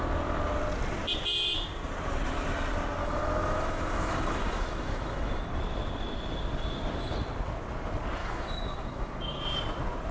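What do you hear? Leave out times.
City road traffic heard from a moving motorcycle: a steady low rumble of wind and road noise.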